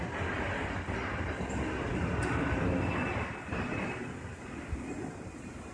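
Airplane passing overhead: a steady engine rumble that slowly fades over the last couple of seconds.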